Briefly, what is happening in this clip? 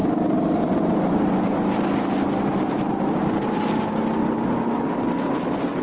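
200cc four-stroke kart engine running hard through a lap, its pitch rising and falling again and again as the throttle opens and closes through the corners.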